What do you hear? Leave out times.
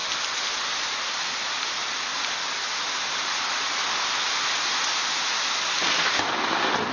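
Heavy downpour of rain hissing steadily on roofs and the balcony.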